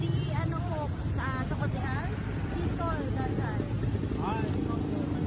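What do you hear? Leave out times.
Street traffic noise: a steady low rumble of motorcycle and tricycle engines running.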